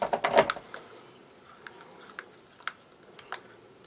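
A spoon clicking against a ceramic mug while stirring powdered potato and leek soup into hot water: a quick run of clicks in the first second, then a few scattered taps. The powder is clumping and not blending well.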